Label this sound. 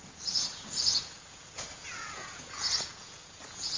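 bird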